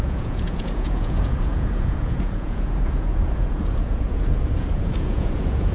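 Steady low outdoor rumble, with a quick flurry of light clicks about half a second in.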